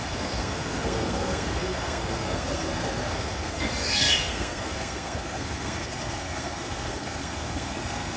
Soundscapes > Nature
Soundscape of Zoo for Game Tools UC
This soundscape features noises of squawking birds, a zoo train moving through the zoo, flamigos chirping and fighting, water features, and bugs chirping. These noises were all recorded by me using Voice Record Pro on my phone and are a compilation of sounds I heard around the zoo.
Train, Nature, Birds